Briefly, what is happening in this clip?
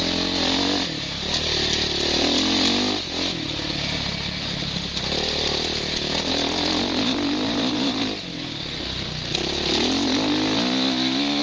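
Suzuki RM-Z450's single-cylinder four-stroke engine, heard from the rider's helmet, revving up hard and dropping back over and over as the throttle is opened and closed.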